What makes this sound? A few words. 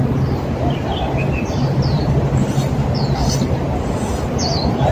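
bird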